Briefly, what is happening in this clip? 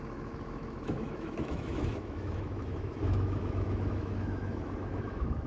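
Oliver 1655 tractor engine running steadily while it drives the grain auger, with the sound shifting as the microphone moves around the machine. A few sharp knocks come through.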